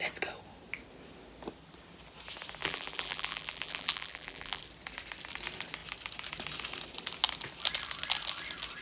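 Sea salt shaken from a canister onto cut lemon and lime wedges on a plate: a dense run of fine ticking grains that starts about two seconds in and keeps going.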